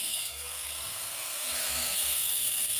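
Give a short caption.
Handheld angle grinder with a cutting disc running and grinding a wiring groove into brick.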